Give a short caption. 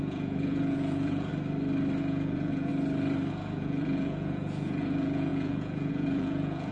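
Dodol stirring machine running, its electric motor and drive humming steadily as the paddle churns the thick dodol.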